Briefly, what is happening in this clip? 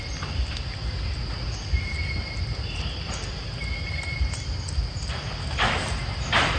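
Insects buzzing steadily at a high pitch, over a low rumble.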